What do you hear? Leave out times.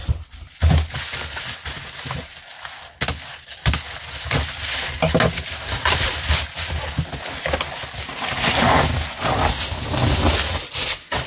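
A cardboard parcel being unpacked by hand: box flaps and packing tape tearing, cardboard and plastic wrapping rustling and crinkling, and knocks as the box is handled.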